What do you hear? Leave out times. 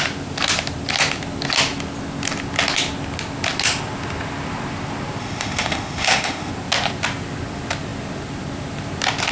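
Plastic dino cube twisty puzzle being turned by hand.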